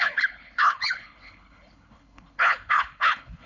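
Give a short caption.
A small dog barking in runs of quick, high-pitched barks.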